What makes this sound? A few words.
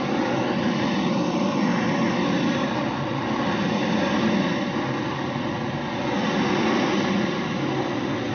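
gas torch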